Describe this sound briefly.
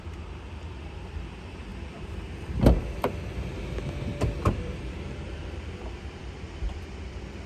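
BMW E93 335i's power retractable hardtop closing.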